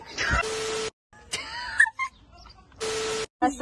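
Two short bursts of static hiss, each with a steady low tone in it and about half a second long, cut in hard between clips as a glitch transition effect. Brief snatches of voices come between them.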